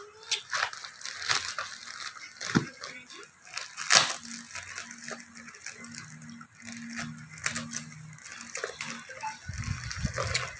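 Clear plastic packaging bag crinkling and rustling as it is handled and pulled open, with irregular sharp crackles, a few of them louder.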